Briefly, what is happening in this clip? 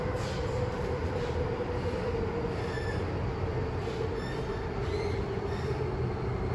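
MTR M-train electric multiple unit running, heard from inside the car: a steady rumble of wheels on track, with a whine that falls slowly in pitch throughout.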